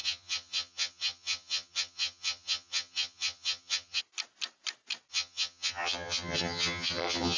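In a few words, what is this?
dogs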